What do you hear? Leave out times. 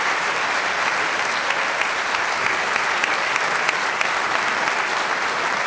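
A large audience applauding, a dense, steady clapping that keeps up without a break.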